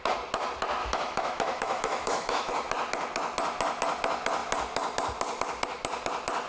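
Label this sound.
hammer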